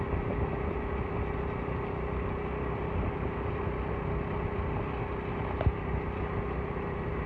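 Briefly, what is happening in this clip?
Engine of a moving road vehicle running at a steady speed: an even hum over road and wind noise.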